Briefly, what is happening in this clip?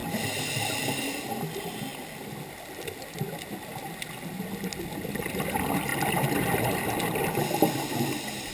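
Underwater sound of a scuba diver's regulator breathing.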